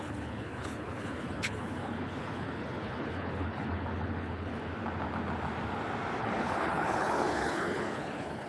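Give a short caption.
Steady road traffic noise with a low engine hum.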